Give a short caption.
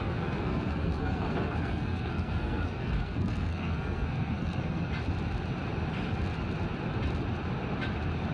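R46 subway train running through a tunnel: a steady, loud rumble of wheels on rail and the car's running gear.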